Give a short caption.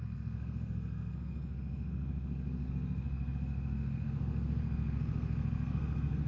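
Honda Rebel 1100 DCT's parallel-twin engine running through a Two Brothers aftermarket exhaust with its silencer insert fitted.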